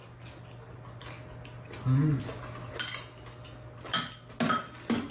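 Metal spoons clinking and scraping against bowls while people eat, in scattered separate clinks, several close together near the end. About two seconds in there is a brief pitched hum of a voice, like an appreciative "mm".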